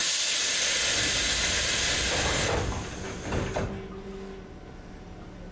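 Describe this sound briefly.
Tobu 8000-series train's pneumatic doors closing at a station stop.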